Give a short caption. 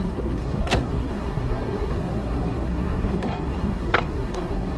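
Steady low background rumble of a store, with a few short sharp clicks.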